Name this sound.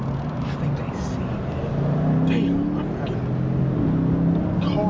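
car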